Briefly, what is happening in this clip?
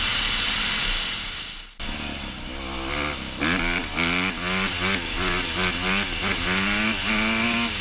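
Honda CRF150R's single-cylinder four-stroke engine revving hard and shifting up through the gears, the pitch climbing and dropping again and again.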